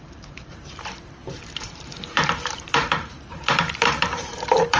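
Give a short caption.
Chicken pieces being stirred through thick tomato curry gravy in a large nonstick pot with a silicone spatula.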